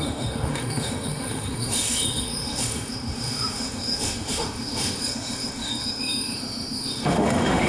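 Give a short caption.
Electric commuter train heard from inside the passenger car, running with a loud rumble and clatter.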